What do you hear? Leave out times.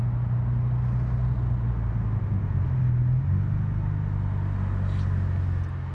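BMW E46 M3's S54 straight-six heard from inside the cabin, running low and steady at city traffic speed.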